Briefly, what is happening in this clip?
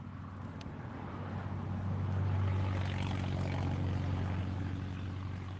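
A motor vehicle passes by.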